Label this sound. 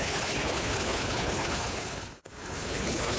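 river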